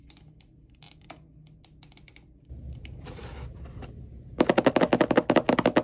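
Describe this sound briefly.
Cardboard box and plastic packaging being opened and handled by hand.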